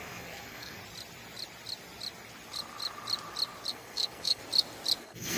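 A cricket chirping: short, high chirps, about three a second, growing louder. About five seconds in, this cuts abruptly to a louder steady hiss with a sharp click.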